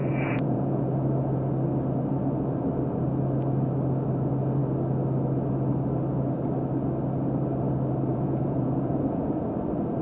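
Steady drone of a Beechcraft King Air's twin turboprop engines and propellers heard inside the cockpit on final approach, with a strong low hum under a rushing noise. The propellers are set to maximum rpm.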